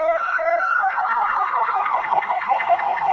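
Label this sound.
siren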